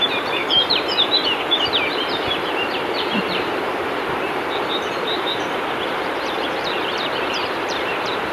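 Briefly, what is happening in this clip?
Steady rushing of a mountain torrent in strong flow, heard from a distance, with songbirds chirping over it at intervals.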